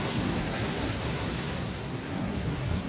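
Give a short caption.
Steady rush of whitewater pouring over waterfalls and rapids.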